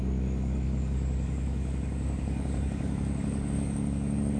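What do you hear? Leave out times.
Semi truck diesel engine pulling hard up through the gears, heard from inside the cab. A high whine climbs as the revs build and drops away at each upshift.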